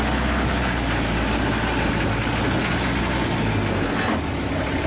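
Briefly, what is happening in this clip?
Land Rover Defender engine idling steadily.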